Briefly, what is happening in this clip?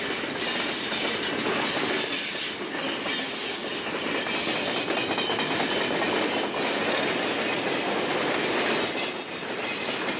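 Conrail freight train's boxcars rolling past at a grade crossing, with steady rolling noise, repeated clicking of wheels over rail joints and intermittent high-pitched wheel squeal.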